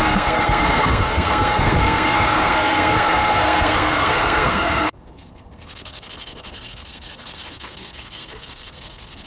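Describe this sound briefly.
Belt grinder running as a wooden knife handle is ground against the belt.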